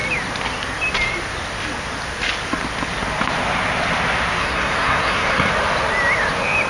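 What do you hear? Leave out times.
Tennis rally on a clay court: sharp, irregularly spaced knocks of a tennis ball struck by rackets and bouncing.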